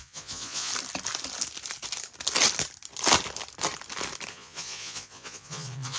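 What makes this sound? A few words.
plastic wrap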